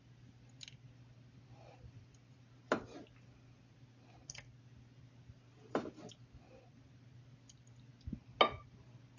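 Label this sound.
spoon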